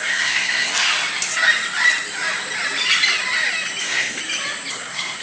Isla Solarte, Red Hill Inn, Bocas del Toro, Panama - Aras at 6pm
Every morning and every night, beautiful aras, green parrots with some red stop by to just chirp away in the trees before flying away again. Sometimes it lasts 15 minutes sometimes 30. 20 to 50 couples just flying in pairs and the noise it makes surprises at first.